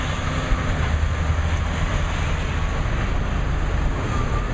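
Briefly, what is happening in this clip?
Backhoe loader's diesel engine running steadily close by while it tips compost out of its front loader bucket.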